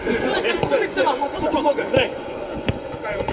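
Players' voices calling and shouting across a football pitch, heard at a distance, mostly in the first half. A few short knocks of the ball being kicked sound between the calls.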